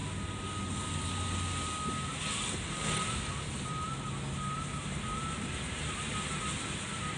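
Vehicle cabin noise while driving on a rain-wet road: a steady engine hum that shifts up in pitch about one and a half seconds in, with tyre and rain hiss, and a brief swish around two and a half seconds in as the windscreen wipers sweep. A thin high tone runs through it, wavering later on.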